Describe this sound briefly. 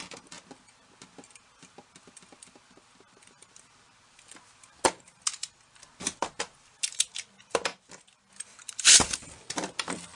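Two metal Beyblades, Lightning L-Drago 100HF and Poison Serpent SW145SD, spinning and clashing in a plastic Zero-G stadium: repeated sharp metallic clacks of collisions.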